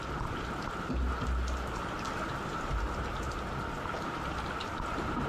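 Steady heavy rain falling on the dock and water, with a few sharp knocks, the loudest about a second in.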